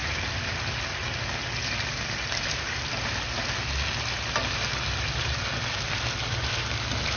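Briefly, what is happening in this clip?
Squid sizzling steadily in a thin garlic fish-sauce glaze in a frying pan, simmering down as the sauce reduces and thickens.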